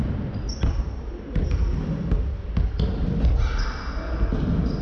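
Basketball bouncing on a wooden sports-hall floor in irregular thuds, with short high squeaks of sneakers on the floor. The sounds echo in a large hall.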